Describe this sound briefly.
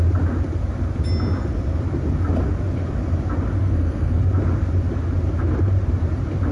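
Tokyo Monorail train running at speed through a tunnel, heard from inside the front cab: a steady low drone of motors and rubber tyres on the concrete guideway beam, with faint regular clicks.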